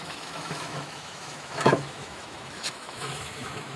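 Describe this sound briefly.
Cookware being handled at a tandoor: a handful of short, sharp knocks and clinks.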